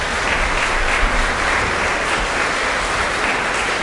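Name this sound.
applause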